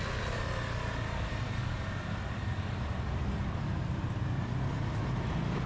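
Motorcycles passing on a street, their engines running over a steady low rumble of street noise.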